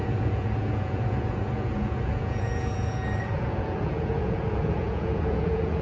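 MEI hydraulic elevator car travelling upward, heard from inside the cab: a steady, rumbly low drone with a constant hum, the hum growing stronger a little over halfway through.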